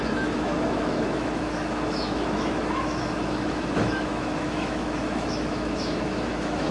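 Steady background noise with a constant hum and a single click about four seconds in.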